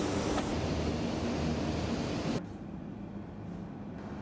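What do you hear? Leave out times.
Steady, loud factory machinery noise with a low hum.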